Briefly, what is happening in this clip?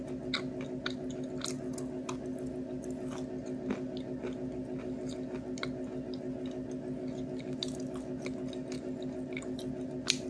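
A lump of Snezhok chalk being chewed close to the mouth: a continuous scatter of small crunches and crackles, with a few sharper crunches, over a steady low hum.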